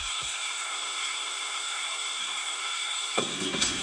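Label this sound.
wood lathe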